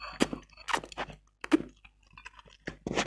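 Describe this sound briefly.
A person slurping and chewing saucy black bean noodles (jajangmyeon) in a run of short wet mouth sounds.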